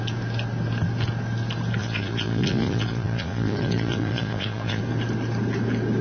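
Badgers crunching and chewing nuts close to the microphone: many small, sharp cracks come irregularly, over a steady low hum.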